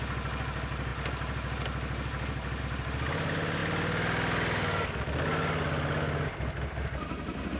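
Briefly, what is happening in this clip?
Scattered knocks and clicks as a portable power station is handled on an ATV's front rack.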